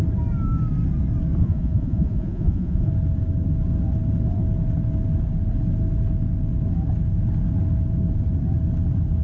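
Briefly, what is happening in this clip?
Cabin noise inside a Boeing 777-300ER: the steady low rumble of the jet engines and airflow.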